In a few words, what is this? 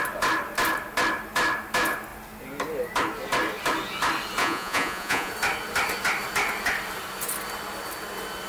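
hammer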